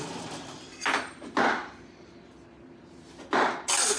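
Kitchen knife chopping through vegetables and knocking on a wooden cutting board: sharp, irregular knocks, two about a second in and a quick cluster near the end.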